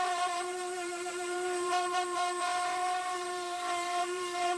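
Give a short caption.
Parkside PAEXS 20-Li A1 cordless 20 V random orbital sander running steadily with a hum, sanding old paint off a wooden beam.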